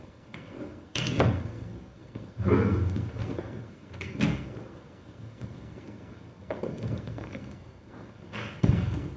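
About five dull knocks and bumps at irregular intervals of one to two seconds, each with a brief rustle after it.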